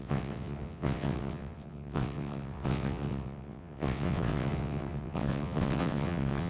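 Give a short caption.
Aerial fireworks bursting overhead.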